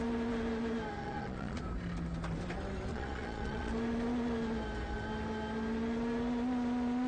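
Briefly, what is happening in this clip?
Peugeot 306 rear-wheel-drive rally car's engine heard from inside the cabin, revving up and easing off through several gear changes.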